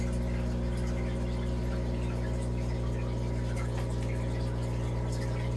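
Steady hum of aquarium pump equipment, with faint bubbling of water from the aerated tank.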